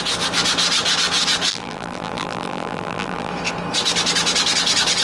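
Sandpaper rubbed by hand over a carved foam horn cut from anti-fatigue floor mat, in quick back-and-forth strokes to smooth the rough carving. A run of strokes, a pause of about two seconds, then the sanding starts again.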